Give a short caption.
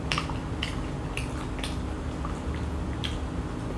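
Close-up eating sounds: chewing with small wet mouth clicks and lip smacks on sauce-covered fried chicken.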